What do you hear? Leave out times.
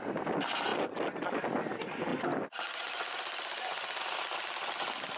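Airsoft M60 support guns firing long, continuous full-auto bursts, a fast mechanical rattle with hardly a break.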